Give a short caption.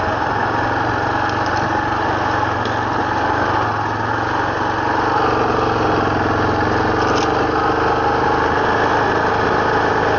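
2018 Yamaha Kodiak 450 ATV's single-cylinder engine running steadily as the quad cruises along a desert dirt track, kept at a quiet, easy throttle.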